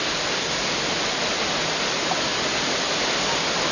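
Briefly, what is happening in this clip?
Waterfall: a steady rush of falling water.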